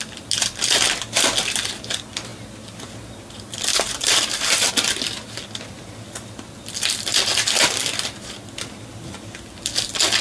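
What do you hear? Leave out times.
Trading card pack wrappers being torn open and crinkled, one pack after another.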